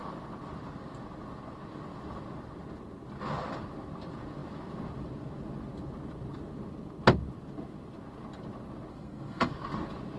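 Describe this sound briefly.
Heavy rain and wind beating on a parked SUV, heard from inside the cabin, with a few sharp knocks on the body.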